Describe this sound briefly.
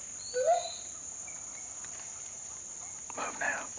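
Steady high drone of insects, with scattered short chirps.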